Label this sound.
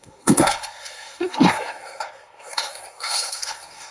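metal tools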